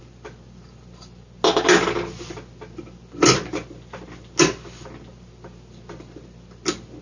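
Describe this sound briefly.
Metal transmission parts clicking and clinking as gears and shift forks are worked by hand into a garden-tractor transmission case.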